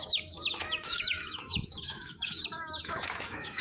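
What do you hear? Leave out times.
Chicken chicks peeping over and over, a quick run of short, high, falling peeps.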